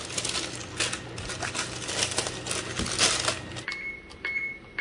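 Crinkling and rustling with scattered small clicks, as of packaging or a bag being handled close by. It drops away about four seconds in, leaving a faint steady high tone.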